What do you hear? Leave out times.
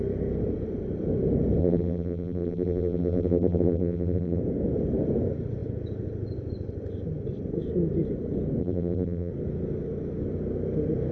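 Motor scooter ridden along a street.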